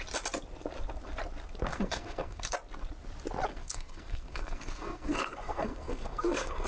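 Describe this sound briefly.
Close-miked eating of braised pork and glass noodles: wet chewing, sucking and lip smacks, with irregular sticky clicks throughout.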